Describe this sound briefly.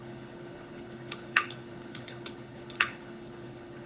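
Glass stirring rod clinking irregularly against the inside of a glass graduated cylinder in bursts of taps, while stirring aloe vera gel into ethanol solution to dissolve it.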